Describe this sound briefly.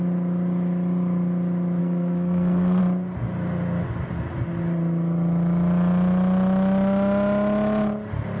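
Audi RS4's engine accelerating through the gears.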